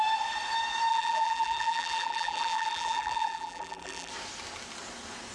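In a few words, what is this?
steam whistle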